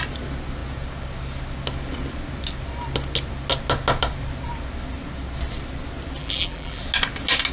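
Small metal lock parts and tools clicking and clinking as they are handled and set down on a hard tray: a few single clicks, a quick run of four around the middle, and two sharp clicks near the end, the second the loudest.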